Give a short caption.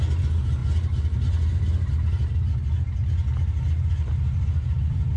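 Chevrolet 350 small-block V8 idling steadily, a low, even rumble through headers and a dual exhaust with Flowmaster-style mufflers.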